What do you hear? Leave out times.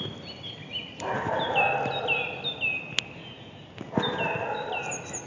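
Several small songbirds singing: many short, high notes repeated in series, some falling in pitch, overlapping from more than one bird.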